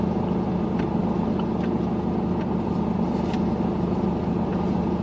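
Steady low hum of a 2016 Mercedes C-Class running, heard from inside the cabin, with a few faint ticks of a fingertip on the dashboard touchscreen.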